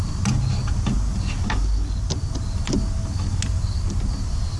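Scattered small clicks and knocks of hands fitting rubber fuel hoses and a clamp onto a new plastic inline fuel filter, over a steady low rumble.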